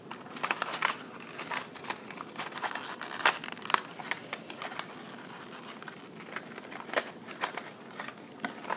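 A cardboard YoyoFactory yo-yo box with a clear plastic window being handled in the hands: scattered crinkling and small clicks of the packaging.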